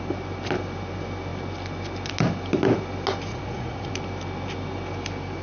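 Electrical tape being pulled off the roll and wrapped around soldered wire joints: scattered short crackles and clicks, the loudest about two and a half seconds in, over a steady low hum.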